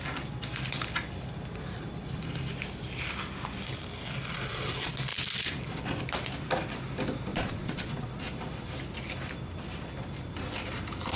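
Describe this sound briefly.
Blue painter's tape being peeled off a wood surface and crumpled, in several short ripping pulls with small clicks and rustles between. The tape is masking coming off around a freshly shaped filler repair.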